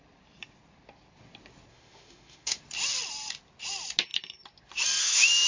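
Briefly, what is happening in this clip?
Cordless drill-driver driving screws into the wooden frame parts of a loom.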